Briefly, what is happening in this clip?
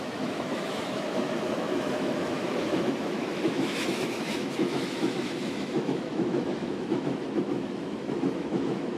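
Nankai electric commuter train passing along the platform. The rumble swells as it nears, the wheels clatter over rail joints as the cars go by, and a motor whine falls slowly in pitch.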